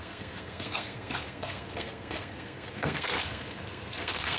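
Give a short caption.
Kitchen work sounds: irregular clinks, knocks and short scrapes of utensils and dishes being handled, with brief busier stretches between quieter pauses.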